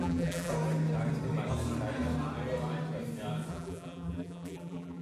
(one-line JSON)
{"title": "berlin, weydingerstraße: bar - the city, the country & me: bar people", "date": "2011-08-06 03:43:00", "description": "the city, the country & me: august 6, 2011", "latitude": "52.53", "longitude": "13.41", "altitude": "44", "timezone": "Europe/Berlin"}